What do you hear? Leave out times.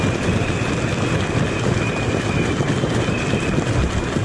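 Steady, loud rumble of vehicle engines and traffic, with a faint high-pitched whine that fades in and out.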